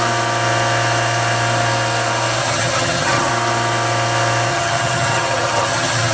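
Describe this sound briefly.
A CNC milling machine, a converted RF45 mill, cutting panels into a 1911 pistol slide with a small end mill.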